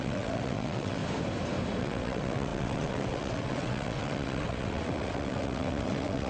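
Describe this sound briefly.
Freight train of autorack cars rolling past, its steel wheels running steadily over the rails with a continuous clatter.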